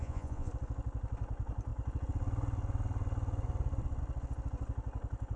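Royal Enfield Himalayan's single-cylinder engine running at low revs with a rapid, even pulse as the motorcycle rolls slowly up to a stop.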